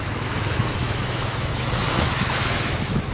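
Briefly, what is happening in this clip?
Small sea waves washing onto a pebble shore, with wind buffeting the microphone as a steady low rumble under the hiss of the surf.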